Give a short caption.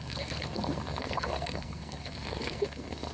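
Small waves lapping against shoreline rocks on calm sea water.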